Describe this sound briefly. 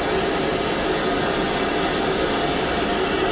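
Gas soldering torch burning with a steady rushing hiss as its flame heats a steel joint for silver soldering.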